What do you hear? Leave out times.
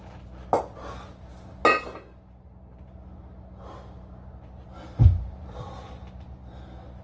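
Two kettlebells being lifted in a repeated clean and jerk.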